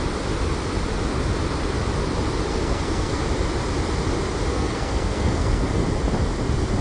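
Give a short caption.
Floodwater released through a dam's open floodgates, gates raised twelve feet: a steady, heavy rush of churning white water with no letup.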